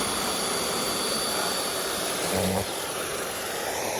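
Small chainsaw with a 10-inch bar running steadily as it cuts a burger-patty slice off a log of ground beef, with a thin high whine over the first half and a brief louder swell about two and a half seconds in.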